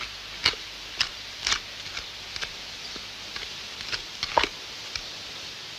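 Footsteps on a path: a run of sharp, irregular clicks, about two a second at first, over a steady hiss.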